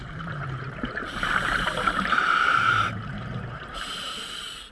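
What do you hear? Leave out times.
Scuba diver breathing through a regulator underwater.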